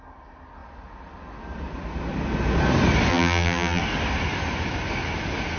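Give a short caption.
A train passing through the station out of sight.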